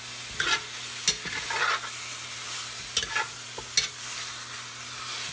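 Pork pieces sizzling as they brown over high heat in a cast iron pot, with a metal spoon scraping and knocking against the pot as the meat is stirred and turned. The knocks come every half second or so and stop near the end, leaving only the sizzle.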